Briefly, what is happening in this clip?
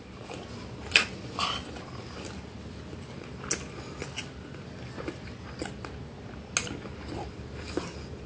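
Metal fork and spoon clinking and scraping against a glass plate in irregular bursts of sharp clicks, with chewing between them.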